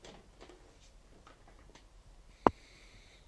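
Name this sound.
click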